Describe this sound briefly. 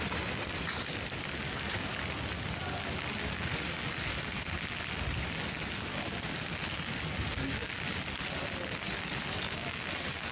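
Heavy wet snow falling and striking surfaces: a steady hiss full of small scattered ticks.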